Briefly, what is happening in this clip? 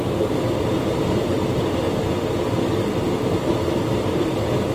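Hotpoint Ultima S-Line tumble dryer running with a full load: a steady hum of the motor and fan as the drum turns.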